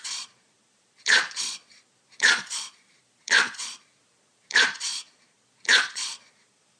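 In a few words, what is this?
dog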